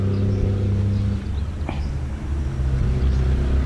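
A motor humming steadily, its note shifting lower about one and a half seconds in, with a single sharp click near two seconds.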